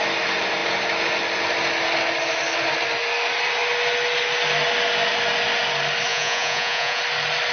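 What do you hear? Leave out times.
Electric drill clamped upright in a drill stand as a homemade sanding machine, running steadily with a sanding drum: a continuous motor whine under a hiss. The pitch dips slightly now and then as wooden board pieces are pressed against the drum.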